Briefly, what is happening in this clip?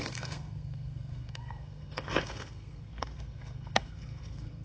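Plastic toy guns being handled: scattered clicks and knocks of hard plastic parts.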